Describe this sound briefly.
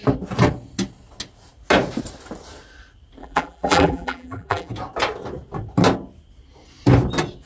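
Metal outer shroud of a GE microwave being fitted back on by hand: irregular knocks, clunks and light rattles as the panel is shifted and pressed into place.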